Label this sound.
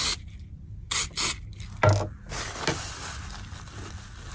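spray can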